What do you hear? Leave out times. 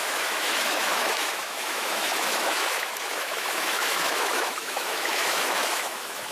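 Calm ocean waves washing onto a beach.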